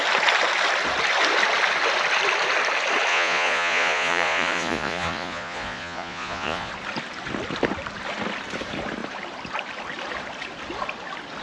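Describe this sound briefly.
Stream water running steadily below a footbridge.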